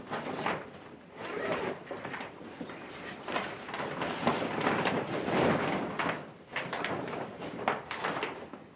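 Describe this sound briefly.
Rustling and scraping of a mylar-lined grow tent's fabric cover being handled and pulled over its steel frame, coming in irregular bursts.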